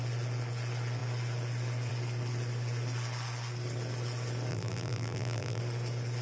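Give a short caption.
Live power line arcing in the rain with a loud, unbroken low electrical buzz, over steady rainfall hiss.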